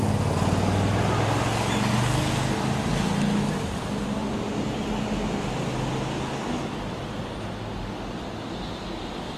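Rumble of a passing vehicle with a low steady hum, loudest at first and fading after about four seconds into steady traffic noise.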